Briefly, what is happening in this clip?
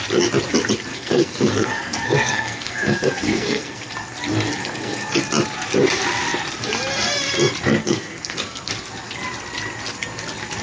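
A group of piglets under two months old grunting as they eat dry feed off a concrete floor, with many short clicks and crunches of chewing and snouts in the feed.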